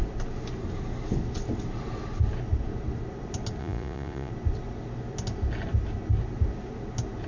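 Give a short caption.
Irregular computer keyboard keystrokes and mouse clicks, scattered and unhurried.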